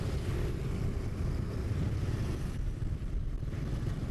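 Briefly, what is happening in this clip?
Motorcycles and scooters running along together in a convoy, heard from among the riders: a loud, steady low rumble of engines with no single event standing out.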